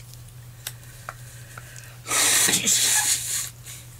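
A person blowing their nose hard into a tissue: one loud, rushing blow of about a second and a half, starting about two seconds in.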